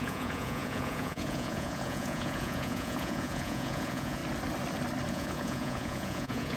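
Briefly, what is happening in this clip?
A pot of food boiling steadily on the fire, a low, even bubbling hiss.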